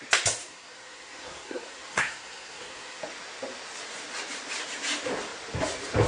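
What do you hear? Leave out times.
Pneumatic brad nailer driving brads into a plywood speaker cabinet.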